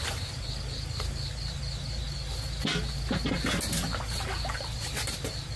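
Crickets chirping in a steady, fast pulse, with a few sudden sharp splashes and knocks from a toddler in a metal basin of water; the loudest comes about two and a half seconds in.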